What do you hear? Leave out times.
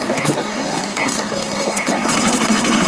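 Home-built 3D printer printing red plastic drag-chain links, its stepper motors buzzing and whining with shifting tones as the print head moves.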